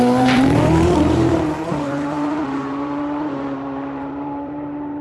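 Drag racing motorcycle launching off the line and pulling away down the strip. Its engine note climbs steeply for the first second or so, then holds steadier with a few small steps, growing fainter and duller as the bike gets farther away.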